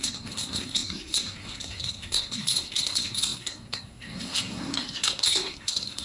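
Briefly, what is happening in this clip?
Hand tools clicking and tapping irregularly on the metal of an engine's cylinder head.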